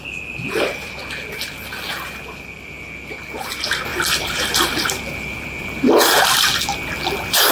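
A man splashing about in a swimming pool, the water lapping and splashing, with two loud, short blows of breath near the end as he surfaces and wipes the water from his face.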